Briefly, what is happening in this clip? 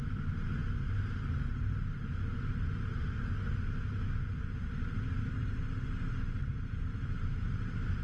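Exhaust of a 1995 Ford F-150's 5.0 L (302) V8 while the truck drives at a steady speed: an even low engine drone with no big revs.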